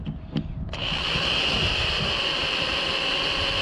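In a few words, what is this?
power drill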